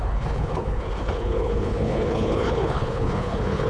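A Jaguar XF's front door handle is pulled and the latch clicks open about three quarters of a second in, followed by a fainter click, over the steady hum of a car engine running.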